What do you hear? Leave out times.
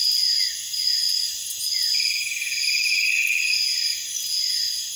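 Night forest insect chorus.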